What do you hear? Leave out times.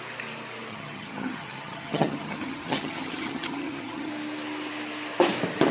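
Plastic wrapping crinkling and cardboard rustling and knocking as a 12-inch subwoofer is handled and lifted out of its shipping box.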